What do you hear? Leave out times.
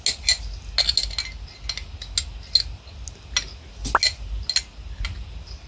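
Scattered small metallic clicks and clinks as brass petrol-lamp burner parts are handled and fitted together, with a small spanner on a fitting. A few sharper knocks stand out among the light ticking.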